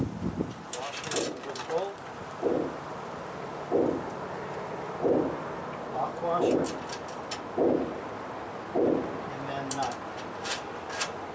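Hand ratchet wrench working the brush guard's mounting bolts beneath the truck's front end: a short stroke about every second and a quarter, with bursts of fine clicking near the start and near the end.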